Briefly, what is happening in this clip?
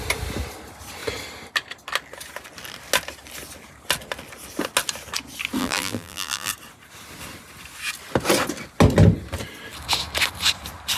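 Hand-work noises of electrical wiring being handled.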